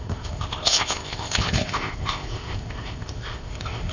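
Two people crunching and chewing thin, regular-cut Lay's Crispy Taco potato chips: an irregular run of crisp crunches, loudest about a second in and again around two seconds in.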